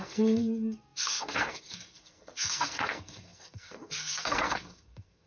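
Paper pages of a large hardcover picture book being turned one after another: four rustling page flips, roughly a second or so apart.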